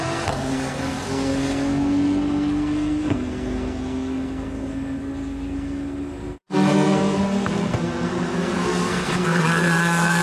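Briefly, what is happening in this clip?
Racing car engines running on the circuit, a sustained engine note throughout.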